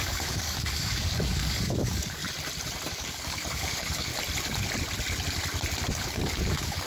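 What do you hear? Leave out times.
Water splashing and trickling as white domestic ducks bathe in a shallow pool, dipping and flapping, over a steady run of water.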